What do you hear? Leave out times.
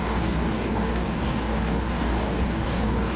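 Massey Ferguson 178 tractor's diesel engine running steadily at baling speed, about 1700 rpm, driving a New Holland 317 square hay baler through the PTO, with a steady mechanical clatter from the baler.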